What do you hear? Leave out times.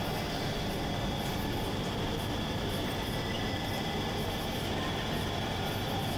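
Wide-width flexographic printing press running at speed: a continuous, steady machine drone of rollers and drives, with a thin high whine held throughout.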